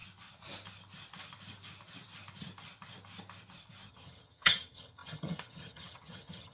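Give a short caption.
Hands pressing, patting and rubbing a flour-dusted ball of dough on a wooden table, with scattered light knocks and rubbing.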